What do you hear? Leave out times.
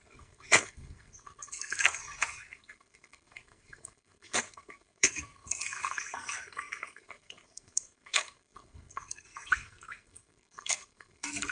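Curry broth boiling in an aluminium pot, with scattered sharp pops and clicks and short bubbling patches.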